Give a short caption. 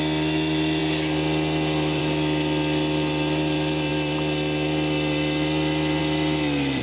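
Small 15 cc four-stroke model engine of a 1:8 scale BAT tracked dozer running at high revs.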